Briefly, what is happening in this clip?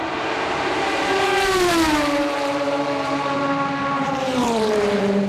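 Aston Martin DBR9 GT1's 6.0-litre V12 race engine.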